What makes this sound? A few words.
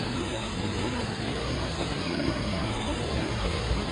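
waterfall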